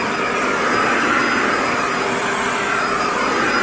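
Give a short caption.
Corded stick vacuum cleaner running steadily on carpet, with a faint high motor whine, its powered brush head pushed back and forth.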